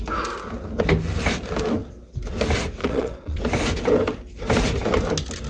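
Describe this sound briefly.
Irregular knocking and clattering as a sewer camera's push cable is pulled back out of a drain line.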